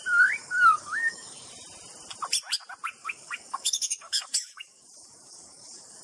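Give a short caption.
White-rumped shama singing: about eight short phrases of varied whistles and quick sliding notes, separated by brief pauses, over a steady high hiss.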